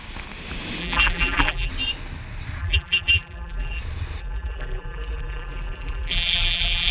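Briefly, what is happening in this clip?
Wind rushing over an action camera's microphone with motorcycle engine noise, in a string of short riding clips cut together.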